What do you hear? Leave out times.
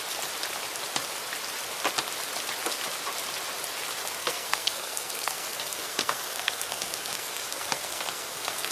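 Gentle, steady rain.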